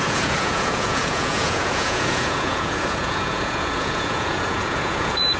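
Heavy rain falling on a tent: an even, steady hiss, with one short high beep near the end.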